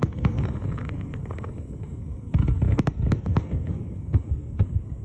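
Aerial fireworks shells bursting overhead: rapid crackling over a low rumble of booms, a loud burst about two and a half seconds in, then several separate sharp bangs.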